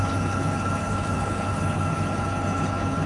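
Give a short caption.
Tractor running steadily while pulling a Väderstad Rapid seed drill, with a steady high whine over the engine from the drill's seed fan blowing seed down the tubes.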